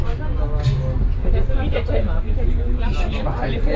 Public Bus, Koblenz, Deutschland - Bus to main station Koblenz
Two stations, from Löhr Center to main station, in a bus. Friday afternoon, people are talking.